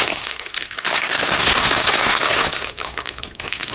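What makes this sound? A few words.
plastic bag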